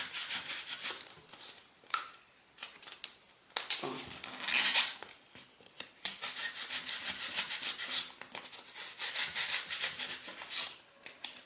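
Utility knife blade sawing through a styrofoam ball in quick back-and-forth strokes, about four or five a second, in several runs with short pauses between.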